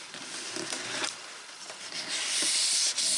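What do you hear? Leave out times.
Paper and cardstock being handled and pressed by hand: scattered light taps and clicks.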